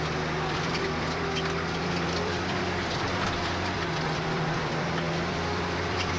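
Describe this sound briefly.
New Holland T6050 tractor engine running steadily under load as it pulls a loaded dung spreader across the field, heard from inside the cab.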